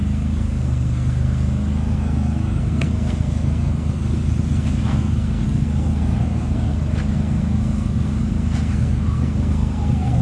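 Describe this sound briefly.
Emergency-vehicle siren wailing.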